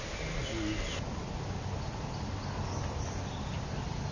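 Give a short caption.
Outdoor ambience: a steady low rumble with a few faint bird calls.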